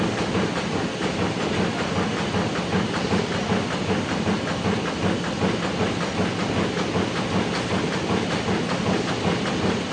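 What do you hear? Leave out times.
Amada Vipros 358 King CNC turret punch press running, with a rapid, steady run of punch strokes.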